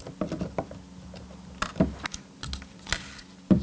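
Irregular light clicks and taps from handling a miniature replica camera and its strap, with small metal strap rings and plastic knocking together on a wooden tabletop.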